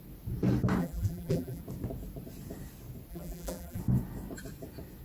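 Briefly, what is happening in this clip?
Utility knife blade scratching and cutting along the edges of a phone box's plastic shrink-wrap.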